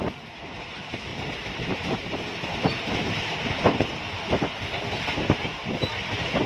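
Passenger train coach running along the line, its wheels clacking and knocking irregularly over the rail under a steady rushing noise, heard from an open coach window.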